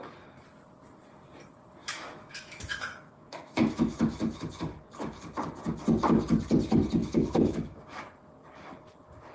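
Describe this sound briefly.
Hand work on a carpet edge at the base of fitted wardrobes.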